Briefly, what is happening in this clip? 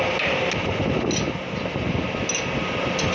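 Crankshaft grinding machine running with a steady hum.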